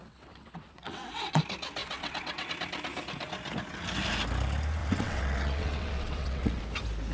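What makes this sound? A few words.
van engine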